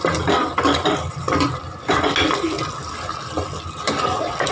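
Steel ladle stirring goat trotters in a thick tomato gravy in a pressure cooker, with irregular knocks and scrapes of the ladle against the pot amid wet gravy sounds.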